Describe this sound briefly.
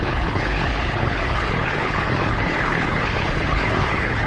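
Allis-Chalmers 712H garden tractor running under load, its rear PTO-driven tiller churning through a leaf pile.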